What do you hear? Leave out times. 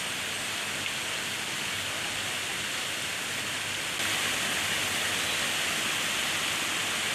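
Steady rushing outdoor noise with no distinct bird calls.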